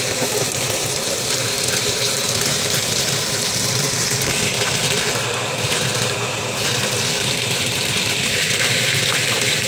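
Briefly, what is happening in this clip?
Top-loading washing machine filling: a steady hiss of water spraying from the fill inlet onto the clothes in the drum.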